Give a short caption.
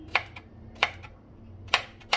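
Kitchen knife slicing through a zucchini and striking a wooden chopping board: about eight sharp knocks at an uneven pace.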